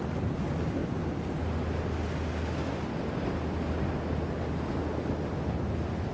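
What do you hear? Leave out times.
Steady rush of wind and water, with wind buffeting the microphone, over the low, even drone of a boat's engines running.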